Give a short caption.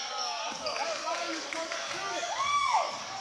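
Basketball dribbled and bounced on a gymnasium's hardwood court in repeated sharp thuds, over continuous chatter and calls from players and spectators.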